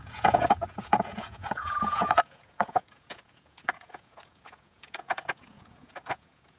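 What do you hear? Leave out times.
Scattered clicks and knocks of bamboo and wooden birdcage parts being handled and trimmed on a workbench.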